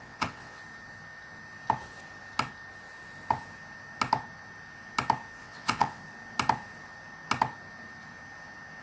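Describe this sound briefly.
Computer mouse clicking at an irregular pace, about seventeen sharp clicks, many of them in quick double clicks, as parts of a 3D anatomy model are selected and hidden.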